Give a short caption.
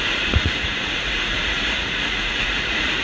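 A subway train running on the elevated steel track overhead.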